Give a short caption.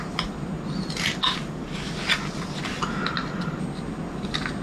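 Carving knife slicing notches into a small wood blank: a series of faint, short cutting strokes.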